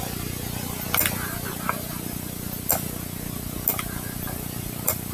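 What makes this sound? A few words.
computer click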